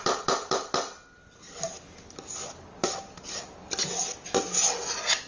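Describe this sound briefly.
A metal spoon scooping thick mashed potatoes and scraping and clanking against stainless steel cookware, with irregular scrapes and knocks.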